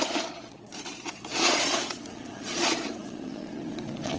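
A few short scraping or rustling noises, then a steady engine hum that sets in about halfway through and keeps running.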